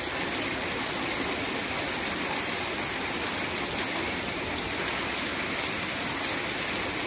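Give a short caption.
Heavy monsoon rain pouring steadily, a dense even hiss of drops striking concrete and tree leaves.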